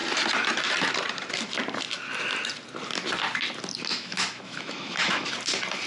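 Clear plastic packaging crinkling and crackling as it is pulled and twisted by hand to free a small magnet, with many irregular sharp clicks.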